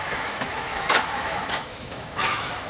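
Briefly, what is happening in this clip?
QT4-18 automatic concrete block-making machine working through its cycle.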